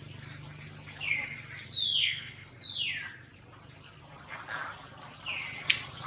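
Bird calls: four quick whistles, each sliding downward in pitch, with a sharp click just before the end.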